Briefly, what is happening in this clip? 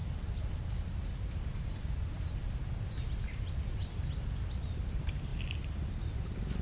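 Steady high-pitched insect drone from the mangroves.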